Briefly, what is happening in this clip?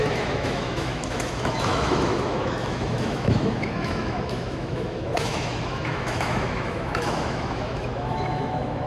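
Badminton rally: sharp cracks of rackets striking the shuttlecock come at irregular intervals.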